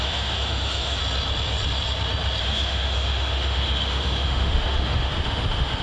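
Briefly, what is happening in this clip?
Freight train rolling past: steady rumble of the cars on the rails.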